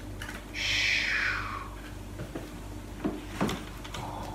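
A child's breathy whoosh, about a second long near the start, followed by a few light plastic clicks and knocks as a LEGO Star Wars shuttle is handled and set down on a LEGO tower.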